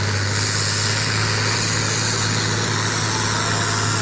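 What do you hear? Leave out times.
John Deere diesel farm tractor engine running at full load as it pulls a weight-transfer sled, a steady loud drone while it puts out black smoke.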